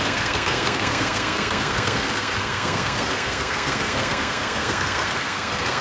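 HO-scale model train's metal wheels rolling along the track: a steady rushing hiss with faint fine ticking, growing slightly fainter as the cars pass and move away.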